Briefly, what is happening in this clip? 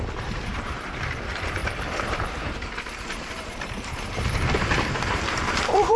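Wind rushing over the microphone and the rumble and rattle of a Norco Sight VLT electric mountain bike rolling fast down a dirt trail.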